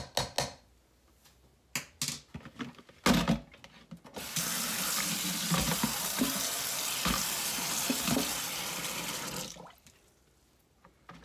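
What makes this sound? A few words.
water tap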